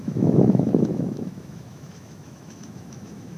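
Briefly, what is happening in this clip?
Wind buffeting a phone's microphone high up on a parasail.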